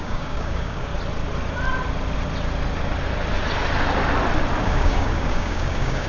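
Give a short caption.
Queued road traffic: car and van engines idling and creeping forward, a steady low rumble.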